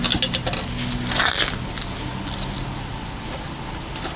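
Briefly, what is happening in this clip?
Plastic cups and plastic drop-cloth sheeting being handled: scattered clicks and crinkles.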